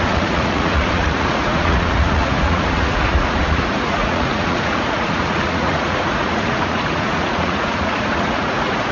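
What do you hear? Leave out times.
Shallow brook babbling over rocks: a steady, even rush of running water.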